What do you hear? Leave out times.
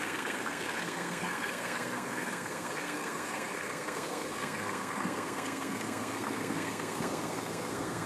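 Aerosol can of expanding spray-foam sealant hissing as it lays a bead of foam around the base of a plastic septic riser, sealing the joint.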